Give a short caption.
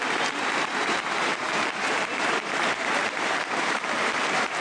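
Football stadium crowd applauding.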